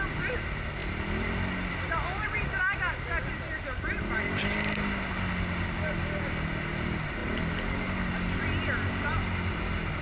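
ATV engine running and revving as it pushes through a flooded mud hole, its pitch rising and falling. A couple of sharp clicks come about halfway through.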